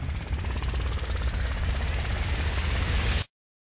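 An engine revving up, a whine climbing steadily in pitch over a fast, even pulsing rumble, cut off abruptly about three and a half seconds in.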